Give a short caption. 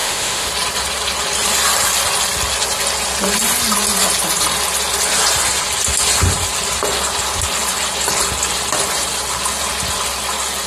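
Chicken and potato curry sizzling and bubbling in a kadai, with the meat's own juices in the masala, as it is stirred with a spatula: a steady hiss with small pops and scrapes.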